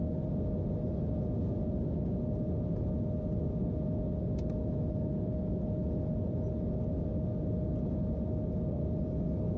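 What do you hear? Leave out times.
Steady in-flight cabin noise of an Embraer E175 heard from a window seat: the drone of its GE CF34 turbofans and the rush of air over the fuselage, with a steady hum held throughout.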